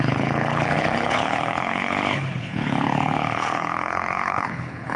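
A vehicle engine pulling hard on a climb. It dips briefly about two and a half seconds in, like a gear change, then picks up again and eases off near the end.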